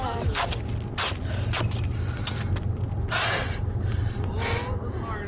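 A young man breathing hard, with two loud gasping breaths about three and a half and five seconds in, out of breath and excited after landing five eclipses in a row. Early on his footsteps knock on the asphalt court about every half second as he walks up. A steady low wind rumble sits on the microphone throughout.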